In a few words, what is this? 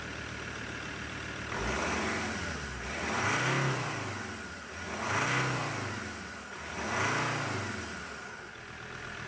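diesel engine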